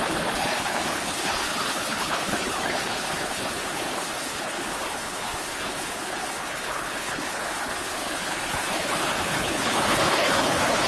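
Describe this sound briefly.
Shallow water washing over a sandy bottom.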